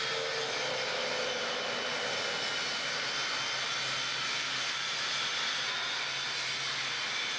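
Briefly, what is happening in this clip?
Handheld electric angle grinder grinding steel, a loud, steady whine with grinding hiss that runs on without a break.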